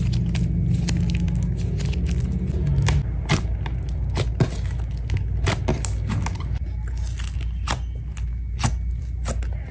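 Hands kneading and pressing glossy white-glue slime with blue soft clay worked into it, making irregular sticky clicks and pops over a low steady hum.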